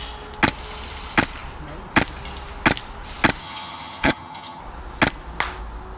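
Suppressed HPA airsoft rifle (Krytac Trident MKII SPR on a Polarstar F2 engine) firing ten sharp semi-automatic shots, a little more than one a second and slightly uneven in spacing.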